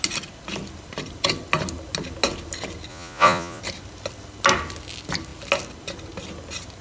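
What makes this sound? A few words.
stirring pan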